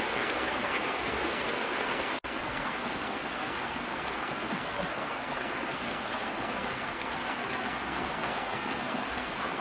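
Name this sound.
stream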